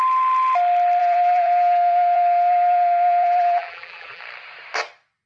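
Two-tone sequential page received over a scanner radio: a higher tone held for about a second, then a lower tone held for about three seconds, over steady radio hiss. The hiss carries on briefly and ends in a short squelch burst, after which the radio goes silent.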